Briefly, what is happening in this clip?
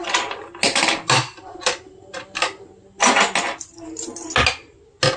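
Coins and a metal key ring being set down and shifted by hand in a small stainless-steel ultrasonic cleaner tank: irregular metallic clinks and taps, in scattered clusters.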